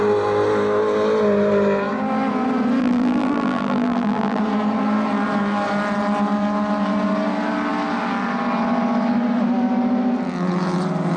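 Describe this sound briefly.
Several 1300 cc racing touring cars, Lada 2105 and 2101 saloons, running hard through a corner and up a straight. Their four-cylinder engines overlap, each climbing in pitch and dropping sharply at the gear changes.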